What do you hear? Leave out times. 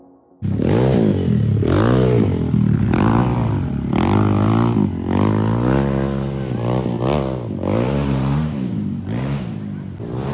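Off-road dirt bike engine revving hard, its pitch climbing and dropping again and again.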